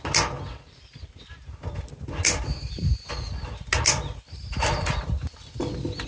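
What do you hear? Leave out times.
Wild boar ribs grilling on a wire mesh over a drum-can fire.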